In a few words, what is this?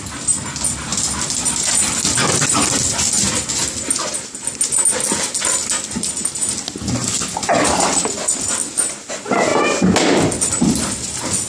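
dog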